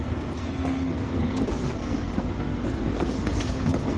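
Loaded semi-trailer truck's diesel engine running steadily, heard from inside the cab, with road noise.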